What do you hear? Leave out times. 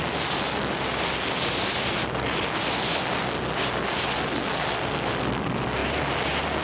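Snowmobile engine running steadily while riding along a trail, with heavy wind noise on the microphone.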